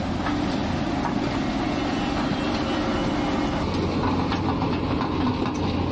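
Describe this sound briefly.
Tata Hitachi crawler excavator's diesel engine running steadily with a deep hum.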